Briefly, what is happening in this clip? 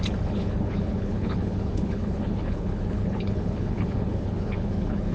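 Close-up mouth sounds of a person chewing a crispy fried chicken sandwich, with scattered small wet clicks and smacks. Underneath runs a steady low hum in the car.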